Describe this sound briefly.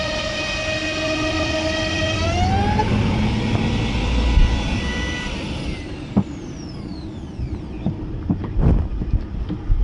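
Handheld electric trim router whining steadily as it cuts a groove into a wooden door panel.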